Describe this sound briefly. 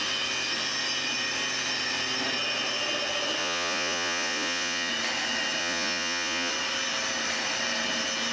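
Techno Isel CNC router running.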